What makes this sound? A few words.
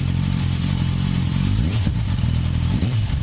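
motorcycle exhaust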